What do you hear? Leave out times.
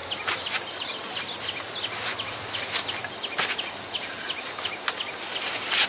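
Insects singing in one steady high note throughout, over a faint outdoor background. Scattered crackles and snaps of dry corn husks and leaves come as ears of corn are broken off and dropped into a bamboo basket.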